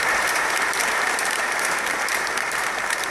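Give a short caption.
A large crowd applauding, many hands clapping at once.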